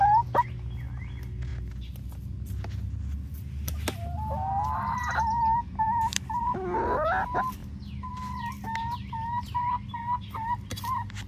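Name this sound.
chicken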